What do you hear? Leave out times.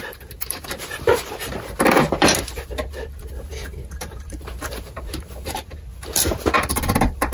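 Hand tools on a motorcycle's front end: a ratchet and a torque wrench clicking in quick runs as bolts are tightened, with scattered metal clinks and knocks of the tools.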